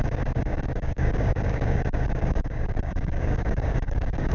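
Indian Super Chief Limited's Thunderstroke 116 V-twin running steadily as the bike rides along, mixed with wind noise rushing over the rider's microphone.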